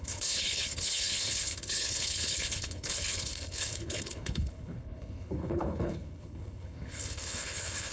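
Dry cat food pouring and clattering into a feeding bowl, twice: a pour of about four seconds, then a shorter one near the end.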